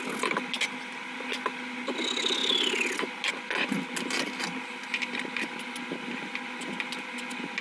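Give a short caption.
Hand-tool work on thin wooden strips.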